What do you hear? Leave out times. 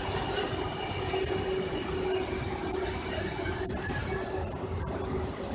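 Passenger coaches of a departing locomotive-hauled train rolling past, their wheels squealing on the rails in several steady high tones over the rumble of the wheels.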